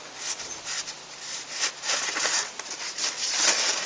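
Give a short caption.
Piston ring pliers working a compression ring off an engine piston.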